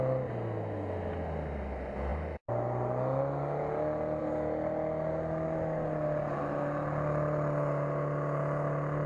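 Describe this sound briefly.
Off-road 4x4 engine revving hard, rising and falling again and again as a vehicle stuck in boggy ground tries to pull free.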